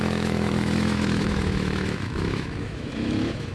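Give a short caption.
Quad bike (ATV) engine running as it is ridden over sand, its pitch rising and falling with the throttle.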